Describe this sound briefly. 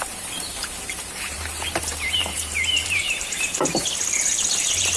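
Outdoor birdsong: birds chirping and calling in repeated short series.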